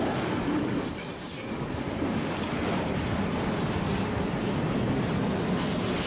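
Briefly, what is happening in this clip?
Container wagons of a freight train rolling past close by: a loud, steady rumble and clatter of wheels on the rails.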